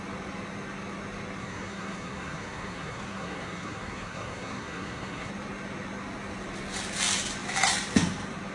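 Steady machine hum with a low tone, like room ventilation running. Near the end come a couple of brief rustling noises and a short knock, the loudest sounds here.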